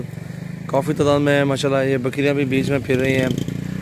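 A man's voice talking over a steady low engine hum; the talking pauses briefly about a second in.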